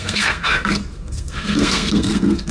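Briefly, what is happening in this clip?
A small piece of light wood hand-sanded on a flat orbital sanding disc: scratchy back-and-forth rubbing strokes in several runs, with short pauses between them.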